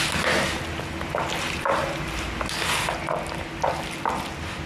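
Metal spoon stirring yogurt-dressed chickpeas and potatoes in a plastic bowl: soft wet squishing with irregular clicks and taps of the spoon against the bowl.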